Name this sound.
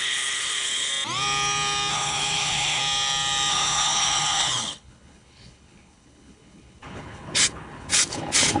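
small motor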